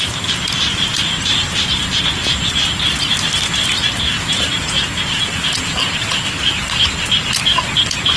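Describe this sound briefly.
Rural outdoor ambience: a steady, high-pitched chorus of calling animals pulsing rapidly, over a low rumble, with a few faint clicks.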